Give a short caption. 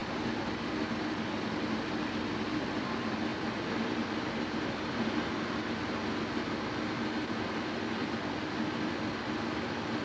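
Steady low hiss with a faint steady hum and no distinct events: background room tone.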